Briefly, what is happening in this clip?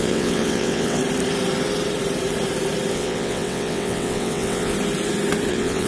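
iRobot Roomba e5 robot vacuum running on hard tile floor: a steady whir from its motor and brushes with a constant hum, and a few brief ticks now and then.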